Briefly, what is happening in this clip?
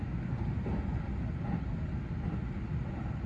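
A 313 series electric multiple unit running at speed, heard from the cab: a steady rumble of wheels on rail with a faint steady whine.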